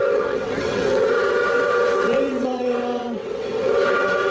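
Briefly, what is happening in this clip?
Steam locomotive whistle sounding three long blasts, each a steady chord of several tones, as the train approaches.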